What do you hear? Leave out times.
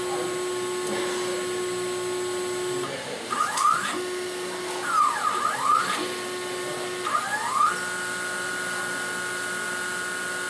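XYZprinting da Vinci 3D printer's stepper motors driving the print head as the printer readies a print.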